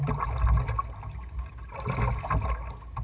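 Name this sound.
rowboat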